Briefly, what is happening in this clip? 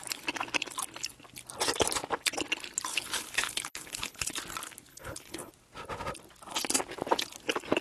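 Close-miked ASMR eating of chili cheese fries: wet, sticky chewing and mouth smacks with soft crunches, sped up to double speed.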